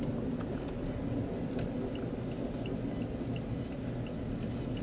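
Car cabin noise while driving: a steady low rumble of engine and tyres. From about two seconds in, the turn signal ticks faintly and evenly, roughly three times a second.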